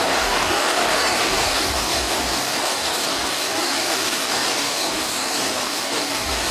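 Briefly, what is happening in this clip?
Motorized Lego City train running on plastic Lego track, a steady whir of its small motor mixed with the rattle of its wheels on the rails.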